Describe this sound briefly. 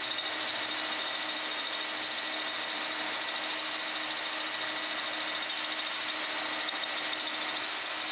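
Large lathe running with a boring bar cutting the bore of a freshly poured Babbitt stern tube bearing: a steady machine drone with a thin, high, constant whine.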